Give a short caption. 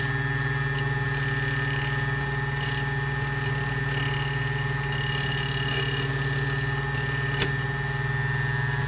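Electric motor of a small Taylor key duplicating machine running steadily while its cutter wheel cuts a brass key blank, with a faint squeal from the cut. The motor is underpowered and bogs down a bit when cutting, so the key has to be fed slowly.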